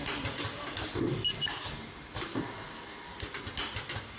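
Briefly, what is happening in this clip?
Automatic plastic zipper film welding machine running.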